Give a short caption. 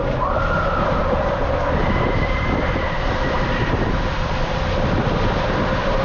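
Rushing water and wind noise of a ride down a water slide. The riders scream several times: a long held scream through most of the ride.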